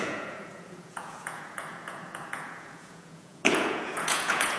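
Table tennis rally: the celluloid ball clicking off the paddles and table in a quick series, about three hits a second, echoing in a sports hall. About three seconds in, a sudden loud burst with several sharp knocks.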